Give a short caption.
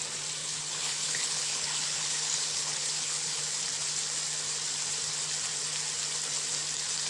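Marinated pork pieces with onions and garlic sizzling steadily in hot oil in a pan, stirred with a wooden spatula as the pork cooks through.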